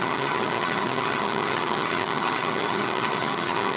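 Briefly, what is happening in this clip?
Metal lathe running steadily while cutting an aftermarket Stihl MS 660 chainsaw cylinder.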